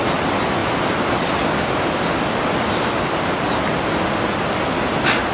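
Steady outdoor background hiss, like wind on the microphone, with a few faint short high chirps, the clearest about five seconds in.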